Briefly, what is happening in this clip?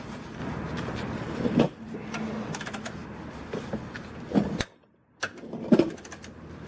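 Ratcheting clicks of a long click-type torque wrench working a subframe collar bolt.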